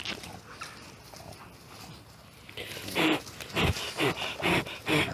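A dog barking five times in quick succession, starting about three seconds in, after a quiet stretch.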